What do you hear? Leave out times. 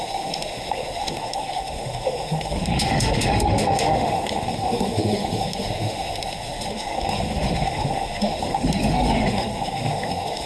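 Underwater ambient sound picked up by a camera on a reef.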